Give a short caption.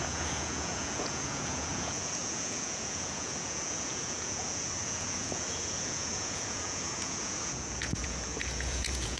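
A steady high-pitched insect drone.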